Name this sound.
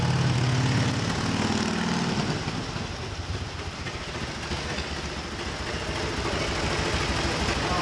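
motorcycle engine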